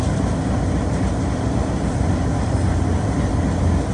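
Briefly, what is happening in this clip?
Steady low rumble of a locomotive, heard from inside its cab while it moves, with a few faint clicks over it.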